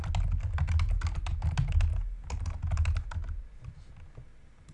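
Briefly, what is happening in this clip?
Computer keyboard being typed on in a quick, continuous run of keystrokes.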